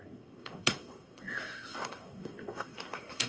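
Scissors snipping the thin plastic ties that hold a Barbie doll in its packaging: a few faint, scattered clicks, the sharpest about half a second in, with more near the end.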